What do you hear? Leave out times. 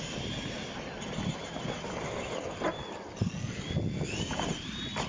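Radio-controlled monster trucks racing on dirt. A thin high electric-motor and gear whine rises and falls with the throttle over a rumble of tyres and chassis, and a few sharp knocks come as the trucks bounce over ramps and ruts.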